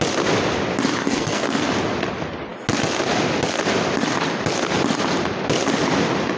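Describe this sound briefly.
Aerial fireworks display: shells bursting overhead in a rapid, almost unbroken string of bangs, with only brief let-ups.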